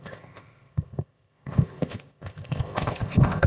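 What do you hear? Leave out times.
Scissors cutting into a cardboard shipping box, with the cardboard scraping, rustling and knocking as the box is handled.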